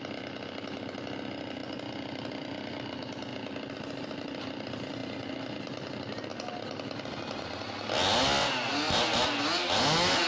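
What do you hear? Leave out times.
Two-stroke engines of a Kawasaki Ninja Super Kips motorcycle and a Maestro CS6500G petrol chainsaw idling together.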